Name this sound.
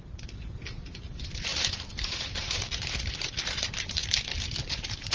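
zip ties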